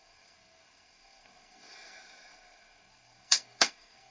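Two sharp clicks about a third of a second apart near the end, over a quiet background. They are the piano-key switches on the front panel of a Belarus-59 valve radiogram being pressed.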